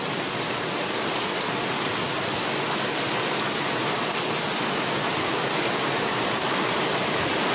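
Steady downpour from a thunder shower: an even hiss of rain that slowly grows a little louder.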